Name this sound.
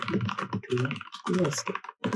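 keyboard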